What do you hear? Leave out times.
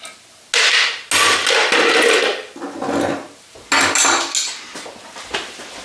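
Metal hand tools, locking pliers and a screwdriver, clattering and scraping against a metal bracket and the wooden workbench.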